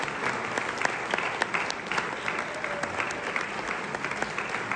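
Audience applauding: many hands clapping at once, a steady dense clatter of sharp claps.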